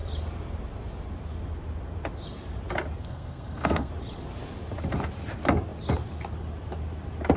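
Clear plastic food container and packaging being handled and worked open by hand: several sharp clicks and crinkles at irregular intervals over a low steady hum.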